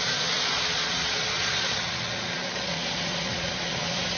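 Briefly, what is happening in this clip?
Water-cooled stone block cutter sawing through a large stone block: a steady, loud grinding hiss of the blade and water spray.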